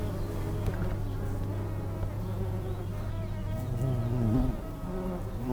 alto, bumble bees in a lavender bush
early in the morning, humble bees in a lavender bush
soundmap international: social ambiences/ listen to the people in & outdoor topographic field recordings